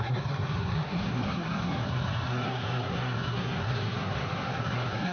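Car engine being revved: its pitch climbs over the first couple of seconds, holds high, then drops back toward idle a little after five seconds in.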